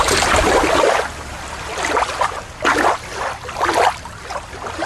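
Water sloshing and splashing in short irregular bursts, over a low rumble in the first second.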